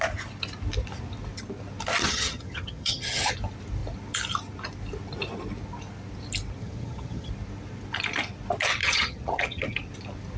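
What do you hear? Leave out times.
Close-up eating sounds: wet chewing and mouth smacks of palabok noodles, with a plastic fork clicking in a plastic bowl, in short irregular bursts.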